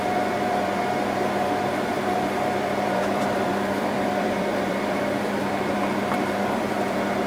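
Steady hum of cooling fans and machine noise, with a steady low tone and a higher one. Once or twice a faint click sounds as the RAM modules are pressed into their slots.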